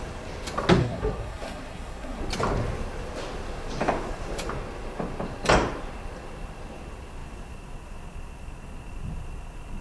International Criminal Tribunal for the Former Yugoslavia Den Haag, Netherlands - ICTY Ambience
Ambience of a corridor and one of the courtrooms at the ICTY, Den Haag